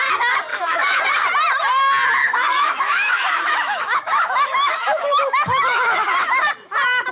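A group of children laughing together, many voices overlapping; it breaks off briefly near the end and starts again.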